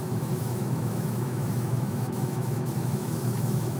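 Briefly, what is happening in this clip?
Steady hum of a paint booth's ventilation fans, with the hiss of a compressed-air spray gun spraying coating.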